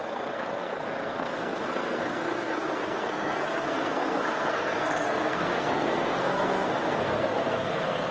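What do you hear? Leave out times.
Volvo articulated lorry's diesel engine running as the truck pulls out and drives past, growing steadily louder as it nears.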